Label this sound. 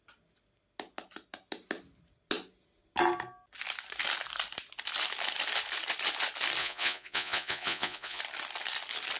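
plastic wrapper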